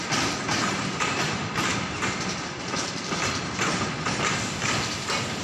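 Flatcars of a freight work train rolling past close by, their wheels clattering over the rail joints again and again.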